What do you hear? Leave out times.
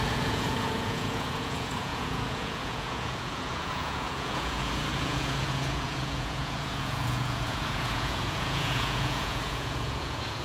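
Steady motor vehicle noise.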